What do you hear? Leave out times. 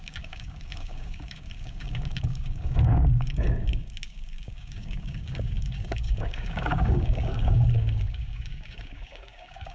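Underwater sound through a GoPro's waterproof housing.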